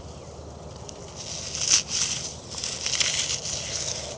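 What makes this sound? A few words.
crumbling charcoal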